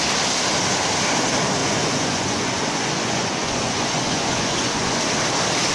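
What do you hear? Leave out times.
Sea surf breaking on a rocky shore.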